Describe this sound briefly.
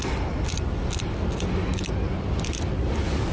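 Scissors snipping off the venomous fin spines of a rabbitfish (aigo): a series of sharp, irregularly spaced snips, some coming in quick pairs.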